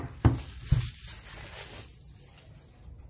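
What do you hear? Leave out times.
Thin plastic shrink-wrap film crinkling and tearing as it is peeled off a cardboard phone box.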